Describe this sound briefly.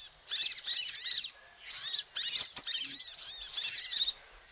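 Bird-lure recording of sunbird calls, kolibri ninja and crimson sunbird (sepah raja): dense, rapid, high-pitched chirping and twittering.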